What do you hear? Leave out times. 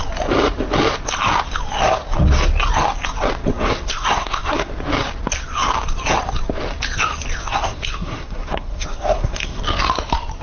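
Carbonated ice being bitten and chewed close to a clip-on microphone: a continuous run of sharp cracks and crunches.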